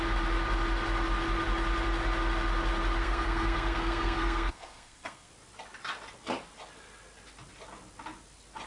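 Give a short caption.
Metal lathe running steadily, with a low motor hum and a few steady gear tones that shift now and then.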